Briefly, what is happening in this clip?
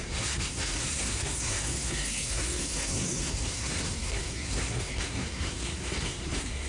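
Freight wagons of a goods train rolling past.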